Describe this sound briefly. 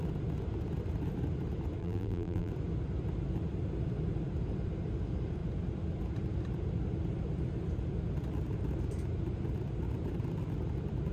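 Steady cabin noise inside a Boeing 777-300ER on approach, heard from a seat over the wing: its GE90 engines and the rushing air make an even, low rumble that holds at one level.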